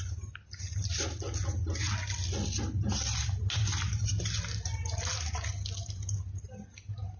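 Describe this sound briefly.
Sliced onions, spices and raw beef being tossed by hand and with a wooden spoon in a clay tajine dish: irregular wet squishing and rustling.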